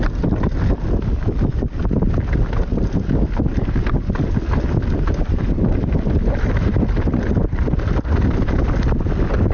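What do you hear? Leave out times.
Wind buffeting the microphone: a loud, steady rumbling rush, heaviest in the low end.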